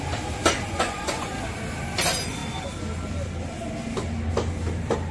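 Irregular sharp metal knocks and clinks from hand tools during repair work under a JCB 3DX backhoe loader, with a longer scrape a little over two seconds in, over a steady low hum.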